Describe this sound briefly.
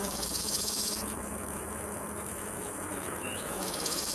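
Summer meadow insects: flies and bees buzzing past.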